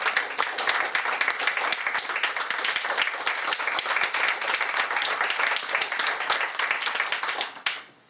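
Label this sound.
applause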